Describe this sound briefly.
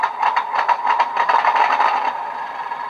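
Class 37 diesel sound file from a LokSound 5 decoder, played through the model locomotive's small built-in speaker.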